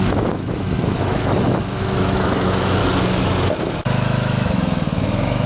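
An engine running steadily; about four seconds in the sound changes abruptly to a fast, even pulsing.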